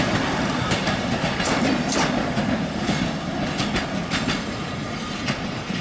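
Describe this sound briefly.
Ex-GNR V class 4-4-0 three-cylinder compound steam locomotive No.85 Merlin pulling away with a train: regular exhaust beats over hissing steam.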